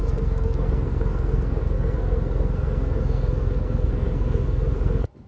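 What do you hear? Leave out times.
Car ferry's engines running with a loud, steady low rumble and a droning hum.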